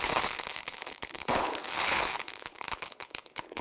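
A mass of confiscated fireworks going off as they are destroyed by burning: a dense crackling of many small reports from bursting crackle shells, thinning to scattered separate pops after about two seconds.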